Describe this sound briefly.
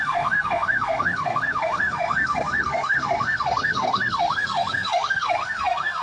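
Emergency vehicle siren on a rapid yelp.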